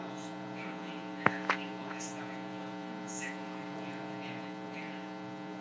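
Steady electrical hum, heard as a stack of even tones, with two short taps about one and a half seconds in, the first louder.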